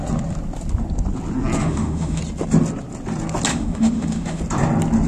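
Livestock calling a few times, with scattered sharp clicks; the loudest click comes a little past halfway.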